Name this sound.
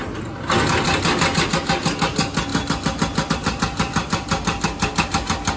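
hydraulic breaker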